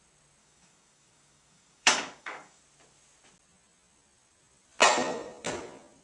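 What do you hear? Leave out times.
Pool cue striking the cue ball and the ball knocking against the table and cushions.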